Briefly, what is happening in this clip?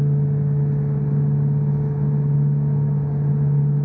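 Semi-submersible sightseeing boat's engine running steadily, heard from inside its underwater viewing cabin: a loud, even, deep hum with a fainter steady higher tone over it.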